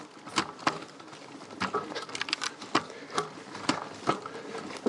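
A tripod on an e-bike's rear rack banging as the bike jolts over a rough dirt trail: irregular sharp knocks, a few each second.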